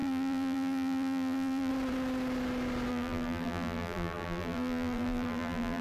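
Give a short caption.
Suzuki Hayabusa Gen 2's 1340 cc inline-four engine running at steady cruising revs under way, heard from onboard with wind rushing past.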